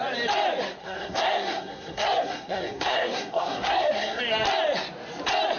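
Crowd of men chanting a mourning lament together while beating their chests in matam. The open-handed chest strikes land in a steady rhythm, a little more than one a second.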